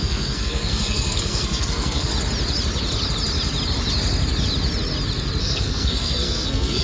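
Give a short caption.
A large flock of young chicks peeping constantly, many overlapping high chirps at once, over a steady low rumble.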